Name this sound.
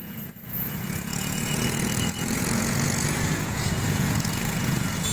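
motorcycles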